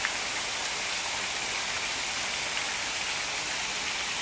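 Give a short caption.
Water showering down through a cooling tower's slatted fill like heavy rain and splashing into the basin below.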